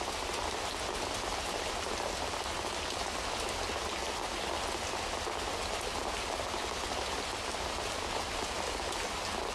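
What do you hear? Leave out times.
Steady rain falling, an even wash of noise dotted with many small drop ticks that never lets up.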